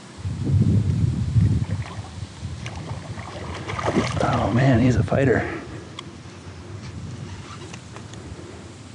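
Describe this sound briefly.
Water sloshing and splashing around a kayak while a hooked channel catfish is fought on the line, in irregular low bursts that come and go.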